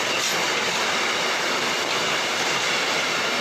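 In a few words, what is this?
freight train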